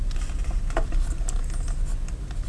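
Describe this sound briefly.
Handling noise from knife sheaths being picked up and moved on a desk: scattered light clicks, taps and rustles. Under them runs a steady low hum.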